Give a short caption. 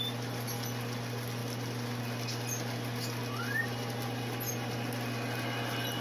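Lionel O-gauge model freight train rolling along three-rail track: a steady electric hum and rolling rumble, with occasional short high squeaks.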